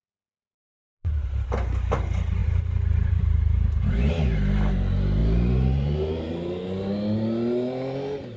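Sport motorcycle engine running, then pulling away with its pitch rising steadily for about four seconds before dropping at a gear change and settling. Two sharp clicks come shortly after the sound starts.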